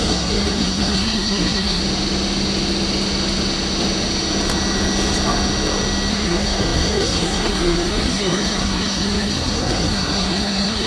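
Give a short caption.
Interior of a moving R44 subway car: steady, loud running noise of wheels on rail and the car's equipment.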